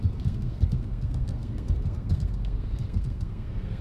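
Room tone in a meeting chamber: a low steady rumble with scattered light clicks and taps.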